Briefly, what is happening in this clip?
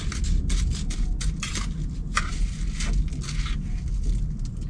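Crunchy granola with yogurt being chewed, with a quick irregular crackle of bites, and metal spoons scraping and clicking against the bowls.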